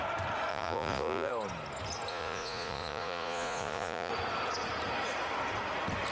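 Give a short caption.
A basketball is dribbled on a hardwood court, with repeated bounces echoing in a large sports hall and voices in the background.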